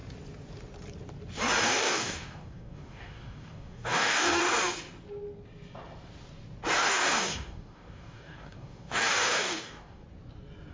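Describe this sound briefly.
A person blowing hard breaths of air into cupped hands.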